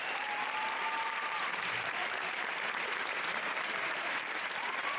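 Audience applauding steadily, with a few long high cheers from the crowd rising over the clapping.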